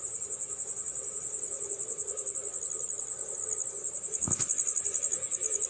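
Cricket chirping steadily in the background: a high, rapidly and evenly pulsing trill. A single sharp click about four and a half seconds in.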